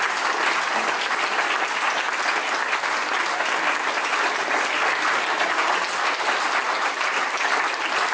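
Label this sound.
audience applause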